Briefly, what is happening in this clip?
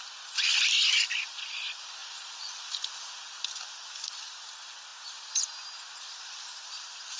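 European starlings at a seed feeder: irregular sharp taps of beaks pecking seed on the plastic tray.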